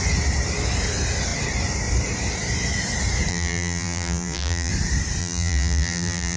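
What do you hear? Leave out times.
Aerosol spray-paint can (Krylon ColorMax paint and primer) hissing steadily as it is sprayed through a clip-on trigger handle, with a couple of faint clicks.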